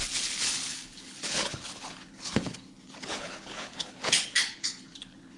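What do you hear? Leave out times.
Rustling and scraping of a cardboard box and its packaging as an LED light bar is unpacked, with many short knocks and clicks as the box and light are handled.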